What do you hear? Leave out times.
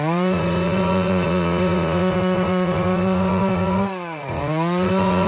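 Stihl MS381 two-stroke chainsaw running under full throttle, ripping boards lengthwise from an angico preto hardwood log. Its engine note holds steady and dips briefly.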